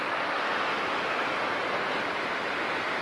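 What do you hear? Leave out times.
Steady rushing of wind and water, including the wash of a passing container ship's hull.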